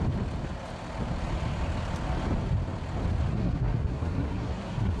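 Low, steady rumble of an idling ambulance engine, with wind buffeting the microphone.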